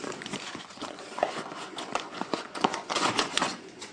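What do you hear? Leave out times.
Foam packing peanuts and cardboard rustling as hands dig through the loose fill and lift out a small inner cardboard box: irregular crinkling with many small clicks.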